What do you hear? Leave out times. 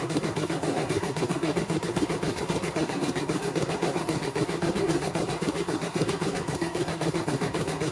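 CNY E900 portable computerized embroidery machine stitching a design: a steady, rapid, even run of needle strokes over its motor's hum.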